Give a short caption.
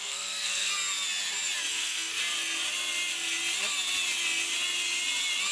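Handheld electric circular saw.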